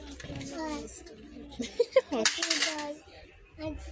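A young child's babbling voice, with a short rustling noise about two and a half seconds in.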